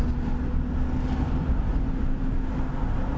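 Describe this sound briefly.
Engine and road noise from inside a moving car's cabin: a steady low rumble with a constant engine hum.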